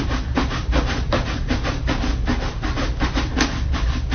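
Wooden-backed bristle shoe brush buffing polish on a smooth leather shoe: quick rubbing strokes at about four a second, the brush lifted on and off the leather so the friction heats the polish to a high shine.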